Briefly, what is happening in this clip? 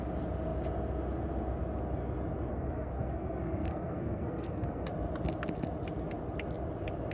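Steady road noise and engine hum of a moving car.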